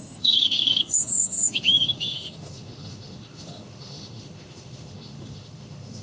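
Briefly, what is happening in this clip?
European robin singing.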